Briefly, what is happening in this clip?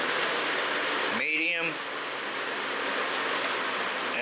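Old metal box fan switched on with its knob.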